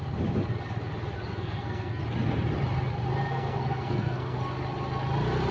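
Motorcycle engine running steadily in a low hum while riding through street traffic, with the noise of surrounding vehicles mixed in.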